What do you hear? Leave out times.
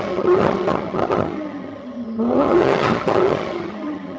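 BMW E36's swapped Toyota 1JZ straight-six held at steady high revs during a burnout.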